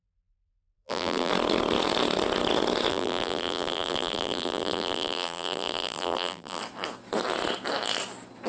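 A long, loud, raspy fart noise that starts about a second in after a moment of silence and breaks into short sputters near the end.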